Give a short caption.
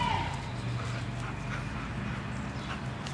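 Airedale terrier tugging at a stick stuck in a tree.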